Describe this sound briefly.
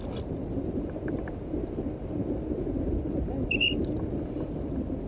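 A robot vacuum cleaner running with a steady motor whine.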